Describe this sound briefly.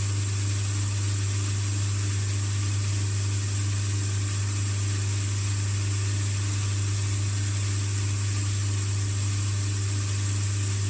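Shoe finishing machine's motor running steadily with a strong low hum while a leather sole is held to its spinning sanding wheel to sand it flush with the welt.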